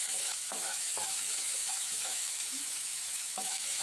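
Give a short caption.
Chopped onion frying in hot oil in a nonstick pan, a steady high sizzle, while a wooden spatula stirs it with irregular scrapes and clicks against the pan.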